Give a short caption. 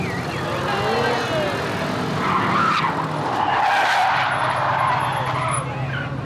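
Hot rod and muscle car engines running and revving as they drive past, the pitch rising and falling with the throttle.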